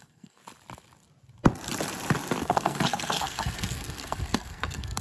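An axe blade strikes thin pond ice once about one and a half seconds in, followed by a few seconds of crackling and sharp ticking as cracks spread through the ice sheet.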